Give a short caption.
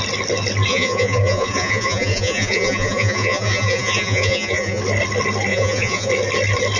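Mutton in a yogurt and oil gravy cooking faintly in a steel pot, with a soft bubbling, crackly simmer and small ticks over a steady low hum.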